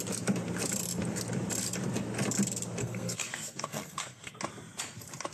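A steady mechanical hum from a running motor for the first three seconds or so, then it stops and irregular metallic clicks and clanks follow as a hydraulic floor jack is pumped.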